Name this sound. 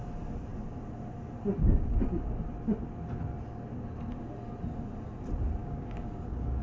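electric train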